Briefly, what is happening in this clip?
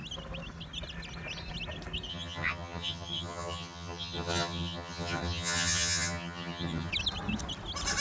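A brood of chicks peeping continuously in quick, high, rising chirps.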